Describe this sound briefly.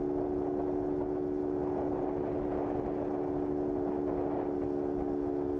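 Honda CG Start 160's single-cylinder four-stroke engine running at a steady high speed at highway cruising pace, with its air filter removed, under a rush of wind noise. The engine note holds constant throughout.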